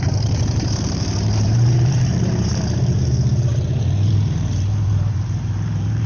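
Rat rod's engine running past at close range on a dirt oval, a low steady note that drops in pitch about four seconds in, with a steady hiss above it.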